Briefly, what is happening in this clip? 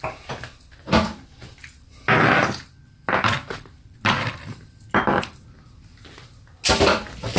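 A puppy worrying crushed raw chicken wings on a plastic cutting board over a tile floor: a string of about seven short, loud scuffing and knocking bursts, irregularly spaced.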